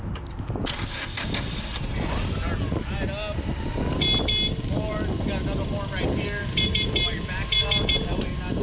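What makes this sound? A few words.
forklift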